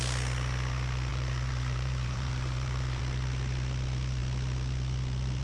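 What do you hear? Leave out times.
Single-engine Cessna's piston engine and propeller running steadily on the ground.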